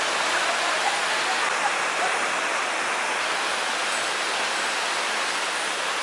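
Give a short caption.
Steady street background noise: an even, unbroken rushing hiss with no distinct events.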